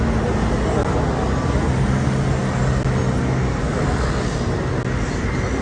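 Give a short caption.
City street traffic noise: a steady rumble of passing vehicles with a low engine hum, and people talking.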